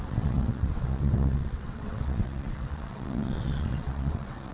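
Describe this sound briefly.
Wind rumbling on the microphone over choppy water slapping around a kayak, with an occasional light knock on the hull.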